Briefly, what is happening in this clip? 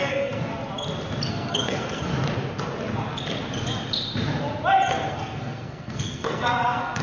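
Players and people on the bench calling out and shouting during play, with a basketball being dribbled on the court floor, its bounces coming as sharp knocks among the voices.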